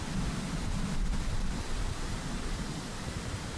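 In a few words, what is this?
rushing noise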